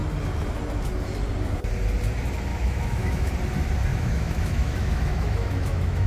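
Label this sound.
vehicle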